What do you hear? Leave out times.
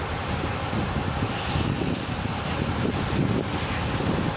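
A heavy diesel truck engine running steadily with a low hum.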